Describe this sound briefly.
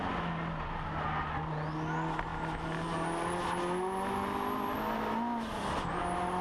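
Audi TT race car's engine heard from inside the cockpit at racing speed, its note climbing and falling.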